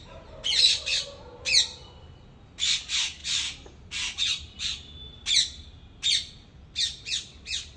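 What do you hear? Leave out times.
Rose-ringed parakeets calling with sharp, shrill squawks, mostly in quick runs of two to four.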